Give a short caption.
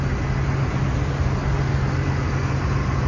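Diesel engine of a Vögele Super 1800-3i asphalt paver running steadily with a low hum.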